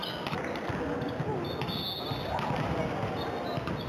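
Volleyball players' voices and calls in a sports hall, with a few sharp thuds of the volleyball against the court or hands.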